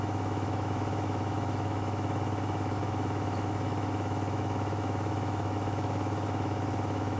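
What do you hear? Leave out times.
A steady, loud low hum, unchanging throughout, with no sound from the filmed scene itself.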